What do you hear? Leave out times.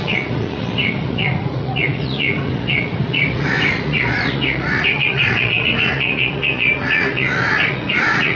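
Bulbuls calling over and over.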